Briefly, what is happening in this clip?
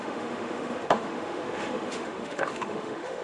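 Scattered sharp clicks and clinks of glass canning jars and their metal lids, over a steady rushing hum.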